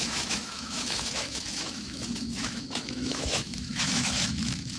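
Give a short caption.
Dry leaf litter rustling and crunching as someone walks over it and picks through it by hand.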